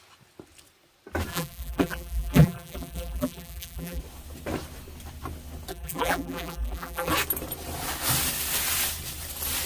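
A black fabric shoulder bag handled on a floor of bamboo poles: rustling and light knocks, then a zipper pulled along it about eight seconds in.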